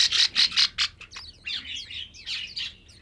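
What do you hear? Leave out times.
Small songbirds chirping and twittering without pause, many short high notes overlapping.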